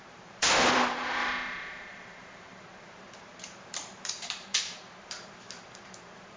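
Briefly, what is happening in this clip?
Three shots from a scoped Lee-Enfield .303 rifle fitted with a muzzle brake tuner.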